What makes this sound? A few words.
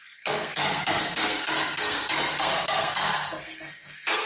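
drill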